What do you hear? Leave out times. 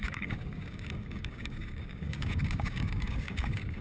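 Steel looping roller coaster train racing along its track.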